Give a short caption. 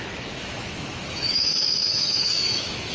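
Rainforest birds calling and chirping in scattered bursts over a steady background hiss.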